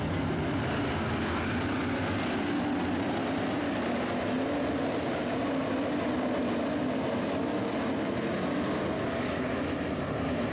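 A field of IMCA Modified dirt-track race cars running at speed, their V8 engines merging into one loud, steady engine note whose pitch wavers up and down as the pack circles the track.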